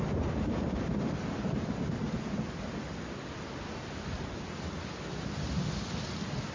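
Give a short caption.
Steady rain with low rolls of thunder.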